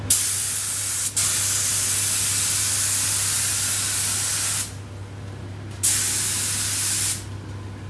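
Compressed-air gravity-feed spray gun spraying a coat of primer, a steady hiss that starts and stops with the trigger. There is one long pass of about four and a half seconds, briefly broken early on, then a pause, a shorter pass, and another pass starting near the end.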